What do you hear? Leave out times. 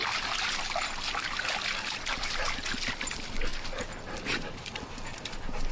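A dog wading through shallow creek water, its legs splashing irregularly, over the trickle of the low creek.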